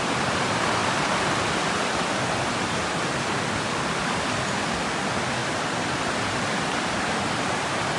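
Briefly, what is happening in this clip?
Creek water rushing steadily, an even, unbroken wash of flowing water.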